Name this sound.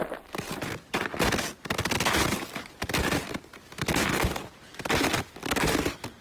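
footsteps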